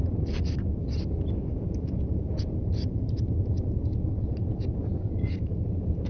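A kitten crunching dry cat kibble: irregular small crisp crunches, a few louder than the rest, over a steady low rumble.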